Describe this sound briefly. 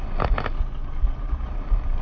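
Small wooden fishing boat's engine running steadily, with a few short knocks from tackle being handled on board.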